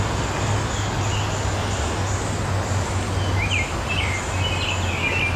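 Woodland ambience: a steady low hum and hiss, a faint high insect trill, and a few short bird chirps about three and a half to five seconds in.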